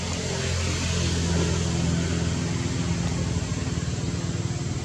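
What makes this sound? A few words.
traffic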